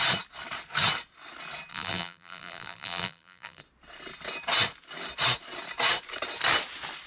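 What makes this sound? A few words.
hand saw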